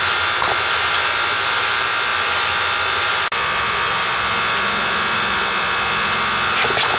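Steady machinery hum with a faint high whine over an even hiss. It cuts out for an instant a little past halfway, and a lower hum comes in after that. A few faint light taps come near the end.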